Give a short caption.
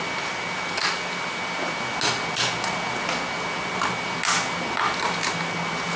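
Sparse, irregular small clicks and taps, about a dozen over the stretch.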